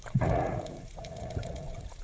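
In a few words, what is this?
water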